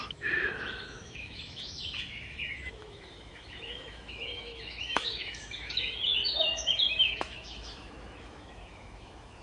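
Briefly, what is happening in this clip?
Woodland birdsong, several small birds chirping and singing.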